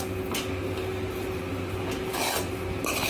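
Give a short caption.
A steel ladle clinks and scrapes against a metal kadai several times at irregular moments while idiyappam is stirred into tomato masala, over a steady low hum.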